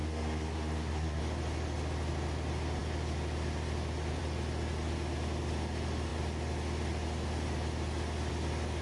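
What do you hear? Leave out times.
Large band sawmill running with a steady, low hum and a hiss of noise as its band blade saws lengthwise through a big log.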